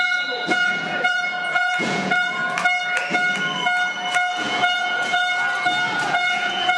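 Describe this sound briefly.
A steady, unbroken high-pitched horn-like tone over repeated sharp thuds in a sports hall.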